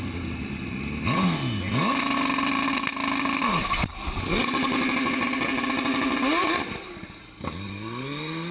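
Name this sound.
motorcycle engine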